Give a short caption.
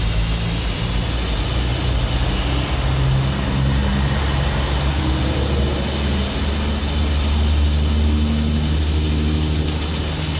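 Hot coolant steam hissing out of an overheated BMW E36's cooling system, over a steady low drone.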